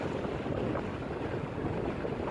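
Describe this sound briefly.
Wind rushing over the microphone with the running noise of a moving motorbike underneath, steady throughout.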